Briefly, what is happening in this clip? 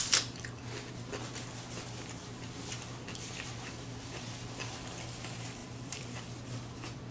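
Close-up eating of crispy fried food.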